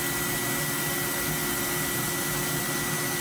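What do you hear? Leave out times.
Industrial machinery running steadily: a constant noisy hum with a steady high whine.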